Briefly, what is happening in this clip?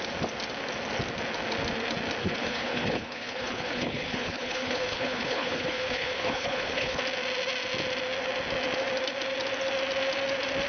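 Steady rolling noise of a wheeled dog trailer being towed along a paved road.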